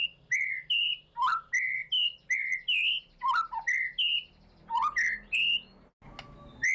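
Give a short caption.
White-rumped shama singing loudly.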